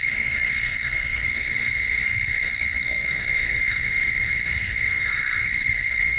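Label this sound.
throttle beep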